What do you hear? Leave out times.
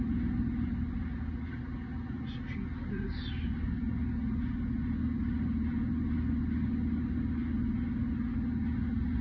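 Steady low hum of running mechanical-room equipment, with scattered faint clicks and rustles from handling wires and tools.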